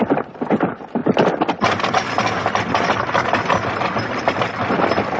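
Horses' hooves drumming at a fast pace, with the wheels and frame of a horse-drawn wagon rattling along; the rattle thickens from about two seconds in.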